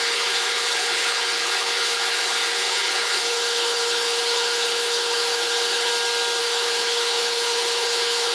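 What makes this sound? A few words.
blender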